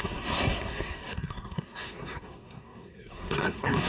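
Handling noise: rustling and light clinks of cooking gear, then a few sharp plastic cracks near the end as a vacuum pack of streaky bacon is pulled open.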